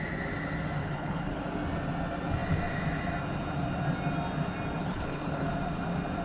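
Rhein-Neckar-Verkehr M8C-NF tram running: a steady rumble of the wheels on the rails under the tones of its modernised inverter (VVVF) traction drive. A high tone fades about half a second in and briefly returns a couple of seconds later.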